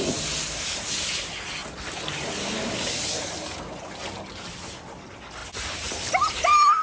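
Water hissing from a hose spray nozzle held close against a wet Siberian husky's thick coat as she is rinsed. Near the end comes a short, higher whining sound, the loudest moment.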